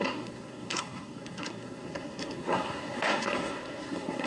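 Sharp plastic clicks and knocks of a battery being pushed into a toy RC truck's battery compartment: about five separate taps, the loudest about three seconds in.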